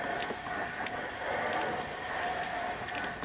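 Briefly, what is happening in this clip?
Water wand on a garden hose spraying into an Aliner trailer's fresh-water tank through its fill inlet: a steady hiss of rushing water, rinsing pink RV antifreeze out of the tank.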